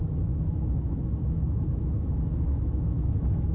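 Steady low rumble of road and engine noise inside the cabin of a 2021 VW T6.1 Transporter camper van on the move, its diesel engine running under the tyre roar.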